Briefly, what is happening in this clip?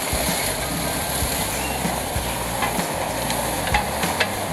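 Morbark 2755 wood chipper running as it is fed brush and small trees: a steady rumble under the crackle of branches being chipped.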